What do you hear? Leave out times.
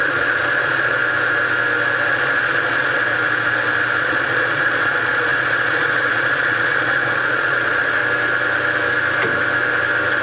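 A few clunks.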